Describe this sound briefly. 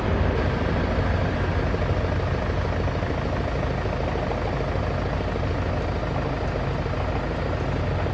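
A heavy vehicle's engine idling with a steady low hum.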